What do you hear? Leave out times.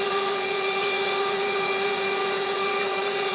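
CNC router spindle cutting a solid-surface sheet: a steady whine from the spindle with the hiss of the bit running through the material.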